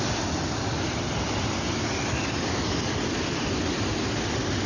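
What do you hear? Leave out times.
Waterfall rushing: a steady, even noise of falling water, its tone sweeping slightly now and then.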